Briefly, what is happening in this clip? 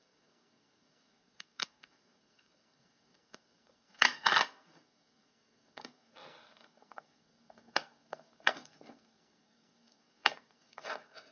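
Irregular plastic clicks and knocks from a PVC figure being handled and fitted onto its black plastic display base and support rod.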